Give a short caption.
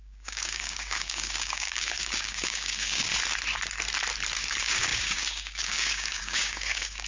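Small plastic zip-lock bags of diamond painting drills crinkling as they are handled and sorted.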